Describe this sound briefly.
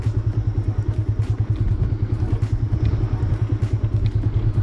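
Bajaj Avenger 180's single-cylinder engine running with a steady, rapid throb as the motorcycle rides over a rough, rocky dirt road, with scattered clicks and knocks from the stony surface.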